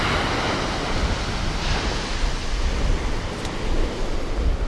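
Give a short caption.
Wind buffeting the microphone over surf breaking on the shore.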